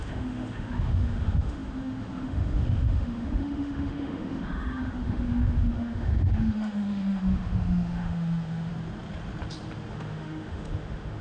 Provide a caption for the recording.
Soundscapes > Urban
Outside of Almazora Park
Cars passing by on the road next to the park of Almazora, Castellón.
ambience, traffic, field-recording